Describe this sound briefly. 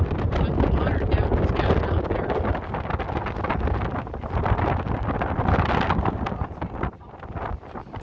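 Strong gusty wind blowing across the microphone, a deep, rumbling rush that swells and eases.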